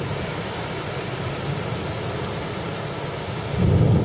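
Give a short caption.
Thunder rolling over steady rain.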